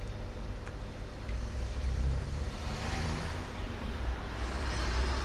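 A motor vehicle passing on the street: a low engine rumble with tyre hiss that grows louder partway through and swells twice.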